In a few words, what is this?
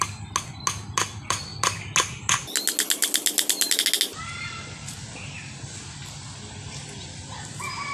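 hammer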